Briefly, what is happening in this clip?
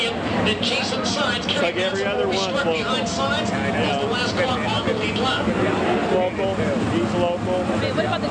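Winged dirt-track sprint cars' 410 cubic-inch V8 engines racing past at speed.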